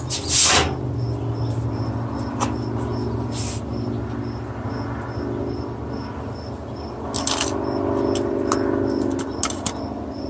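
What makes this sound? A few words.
outdoor ambience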